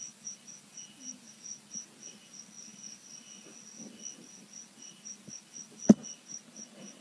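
Crickets chirping steadily in an even, high-pitched pulse, about four to five chirps a second. A single sharp click cuts through about five and a half seconds in.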